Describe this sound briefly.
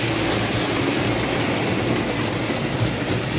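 Märklin H0 model BR 23 steam locomotive from 1962 running along the layout track with a train of open freight cars: the steady running noise of its electric motor and of the wheels rolling on the metal rails.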